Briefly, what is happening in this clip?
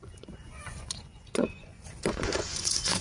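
Crackling and rustling of a cast net and dry grass as fish are picked out of the mesh by hand.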